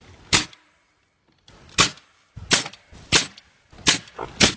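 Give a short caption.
Bostitch pneumatic framing nailer firing nails into the lumber of a wall frame.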